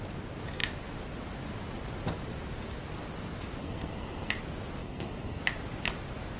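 Small hand tools clicking against the screw terminals of the locomotive's wiring as a wire is fitted into a terminal: about seven light, sharp clicks at irregular intervals.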